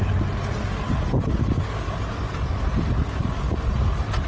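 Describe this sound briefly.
Volvo road-rail excavator's diesel engine running steadily.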